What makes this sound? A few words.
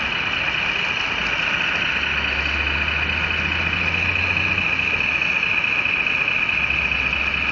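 reversing beeper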